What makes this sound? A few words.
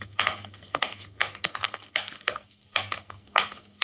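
pop-it fidget toy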